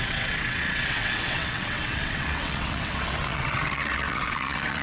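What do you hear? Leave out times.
Steady rumble of vehicle engines and road traffic.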